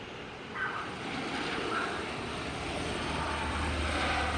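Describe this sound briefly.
Lockheed C-130 Hercules landing.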